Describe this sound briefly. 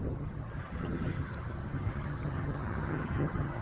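Distant highway traffic, a steady wash of truck and tyre noise, with wind gusting on the microphone.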